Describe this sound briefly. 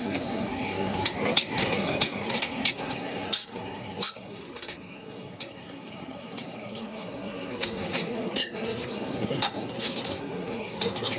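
Repeated sharp metallic clinks and knocks as bent rubber hoses on their metal forming rods are handled and set down on a concrete floor, over a steady hum.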